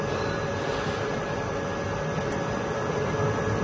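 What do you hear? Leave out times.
ALCK6160 CNC lathe running, a steady machine hum with a faint high whine.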